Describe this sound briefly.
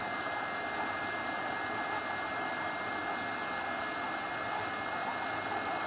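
WEP 858D hot-air rework station blowing a steady hiss of hot air through its nozzle onto a surface-mount chip, with a steady two-tone whine from its fan, heating the solder to desolder the chip.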